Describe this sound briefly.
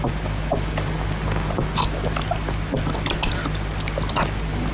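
A man eating greedily, beans and bread: wet chewing and mouth smacks with scattered short clicks, over a steady low soundtrack hum.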